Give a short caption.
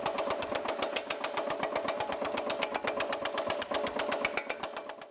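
Baileigh MH-19 reciprocating power hammer with small thumbnail shrinking dies, rapidly and evenly hammering a sheet-metal bowl with a steady metallic ring.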